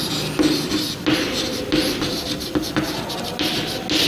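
Chalk writing on a blackboard: faint scratching strokes broken by a series of sharp taps as the chalk strikes the board.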